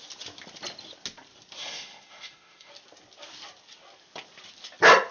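Clumber spaniels play-fighting on a tile floor: scuffling, mouthing and clicking claws, with one short, loud bark about four and a half seconds in.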